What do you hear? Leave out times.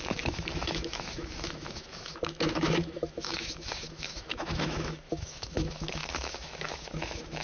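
Hands squeezing and crumbling chunks of compressed baking soda: a dense, continuous run of soft crunches and crackles.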